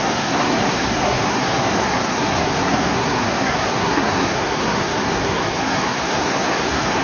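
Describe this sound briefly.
Ocean surf breaking and washing up on a beach: a steady, unbroken rush of water.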